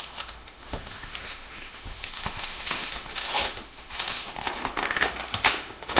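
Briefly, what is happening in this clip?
Panini Mosaic football hobby box being handled and its foil card packs taken out and stacked, with crinkling and tearing of wrapping and packs, and many sharp clicks and knocks.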